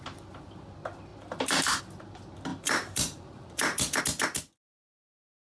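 Staple gun firing staples into the pine boards of a hive box: a double shot nearly two seconds in, two more about a second later, then a quick string of about six. The sound stops abruptly a little before the end.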